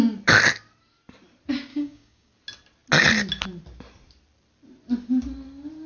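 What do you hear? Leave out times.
Laughter and short vocal sounds in bursts with brief pauses, including several sharp breathy outbursts.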